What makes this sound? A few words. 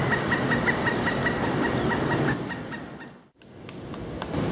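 woodpecker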